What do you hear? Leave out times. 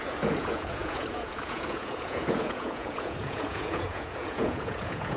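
Water lapping and splashing around a small wooden rowboat as it is rowed along a river.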